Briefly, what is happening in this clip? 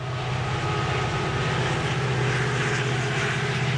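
EMD diesel locomotive, a two-stroke 16-cylinder EMD 710 engine, running under power with a steady low drone that grows louder as the train approaches.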